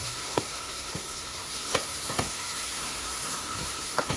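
Chicken mince sizzling as it fries in hot oil in an aluminium pot. A wooden spoon knocks and scrapes against the pot several times while stirring and breaking up the meat, with a quick cluster of knocks near the end.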